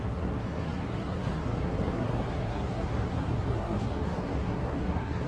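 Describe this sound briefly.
Toyota Celsior's 4.3-litre V8 idling while parked, a steady low sound from its dual exhausts.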